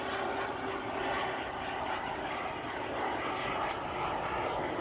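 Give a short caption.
Embraer Phenom 300 business jet on landing approach: the steady rush of its twin turbofan engines, with a whine that slowly falls in pitch.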